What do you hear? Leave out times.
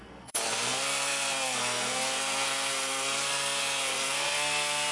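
Stihl two-stroke chainsaw running at high revs as it carves into wood, its pitch wavering with the load.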